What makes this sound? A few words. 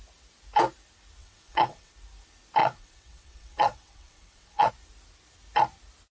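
clock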